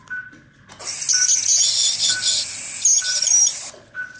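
Ultrasonic dental scaler hissing with its water spray as it scales heavy tartar off a dog's teeth, in two stretches with a pause near the start. An anaesthetic monitor beeps steadily about once a second.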